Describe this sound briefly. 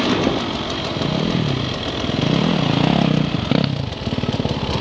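Enduro dirt bike engine running on a trail ride.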